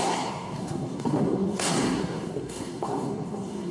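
Badminton racket strikes on a shuttlecock during a rally: several sharp smacks, the loudest right at the start and just before two seconds in, with fainter ones between and near three seconds, each trailing off in the hall's echo.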